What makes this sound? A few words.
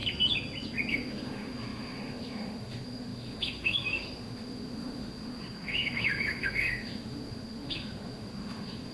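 bulbul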